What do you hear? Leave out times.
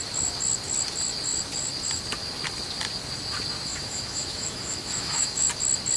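Insects calling in the forest: a steady high-pitched buzz throughout.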